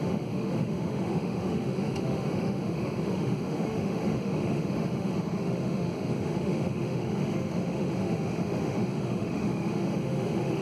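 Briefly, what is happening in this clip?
Steady cabin noise of an Embraer 190 airliner in flight: an even, low rush from its twin GE CF34-10E turbofan engines and the air streaming past the fuselage, unchanging throughout.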